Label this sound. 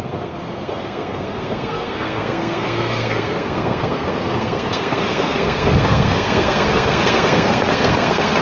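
horse hooves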